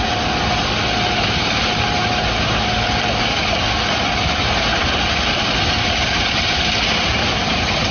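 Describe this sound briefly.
Ballast regulator's diesel engine running steadily as the machine works along the track, with a thin steady whine that comes and goes.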